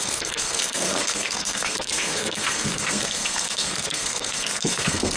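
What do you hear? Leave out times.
Two kittens eating wet cat food from a plate: quick, irregular little wet clicks of chewing and licking, with now and then a duller knock.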